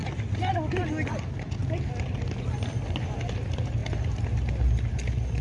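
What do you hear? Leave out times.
Footsteps of many runners on an asphalt road, with indistinct voices of people passing and a steady low rumble underneath.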